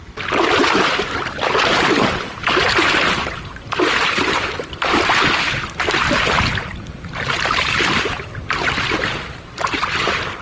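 Heavy wading steps in waders through shallow water and soft mud, each step a splash and slosh, about one a second, with a full, heavy sack of fish dragged through the water alongside. Near the end it changes to a crackling rustle of dry reeds underfoot.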